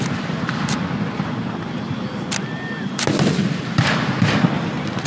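Aerial firework shells bursting: about half a dozen sharp bangs over a steady haze, sparse at first and bunched in the second half.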